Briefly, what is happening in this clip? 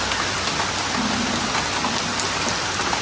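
Steady rain falling on a garden and wet paving, an even hiss with scattered sharper drop ticks.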